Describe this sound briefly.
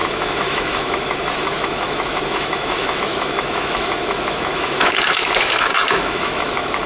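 Slide projector running with a steady fan hum.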